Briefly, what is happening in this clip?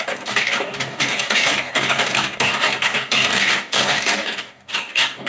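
Hand-operated machine-gun belt-loading machine clattering as it seats rifle cartridges into a metal ammunition belt: rapid, continuous metallic clicking.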